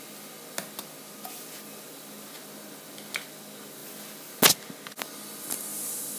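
One sharp, loud click from a glass jar's metal screw lid as it is handled, a little past halfway, among a few faint handling ticks.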